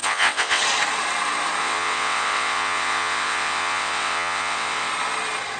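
2000 Toyota Corolla's 1ZZ 1.8-litre four-cylinder engine cranking briefly on the starter and catching within about a second, then running steadily before fading out near the end. It starts readily now that its hot-wire mass airflow sensor has been cleaned, after a spell of hard starting and stumbling idle that the owner puts down to a failing sensor.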